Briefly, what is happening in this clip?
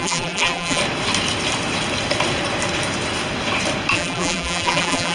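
A spoon stirring a thick paste of coconut oil and honey in a small stainless steel bowl: faint soft scraping with irregular light clicks of the spoon against the metal.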